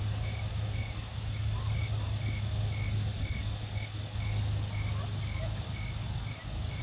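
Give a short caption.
Insects chirping in the grass.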